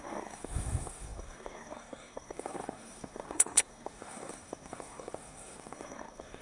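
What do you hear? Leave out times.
Footsteps and movement in snow: irregular soft crunching and rustling.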